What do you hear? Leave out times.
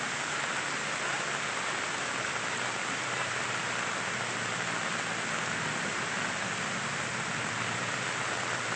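Floodwater rushing through a street in heavy rain.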